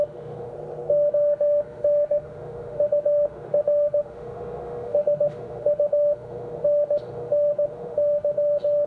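Morse code (CW) received on the 17 m amateur band, coming from a Xiegu X6100 HF transceiver: a single keyed tone sounding in dots and dashes over band hiss, with a fainter steady tone just below it.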